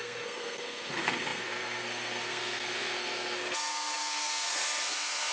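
Garage door openers running as two sectional garage doors roll up: a steady mechanical whir with a hum. There is a light click about a second in, and the low hum drops out sharply about two thirds of the way through.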